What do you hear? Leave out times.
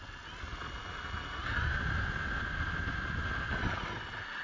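Cordless drill running at high speed with light pressure as its bit bores through the thin plastic wall of a Tupperware container.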